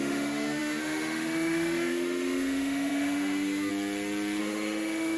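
KTM 250 SX-F's single-cylinder four-stroke engine under load on a roller dyno during a dyno pull, its pitch rising slowly and steadily as the revs climb.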